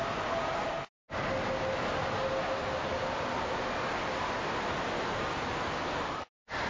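Steady roar of an indoor waterpark hall, running and splashing water echoing under a high roof. It cuts to silence twice for a split second.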